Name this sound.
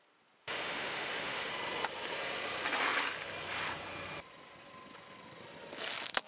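car tyre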